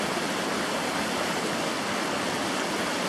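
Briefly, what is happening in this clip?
The Firehole River running fast over shallow riffles: a steady, even rush of water.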